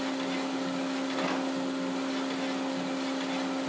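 Epson CW-C6520A colour inkjet label printer running as it prints in its slow high-quality 1200x1200 dpi mode. It gives a steady hum with a single short click about one and a half seconds in.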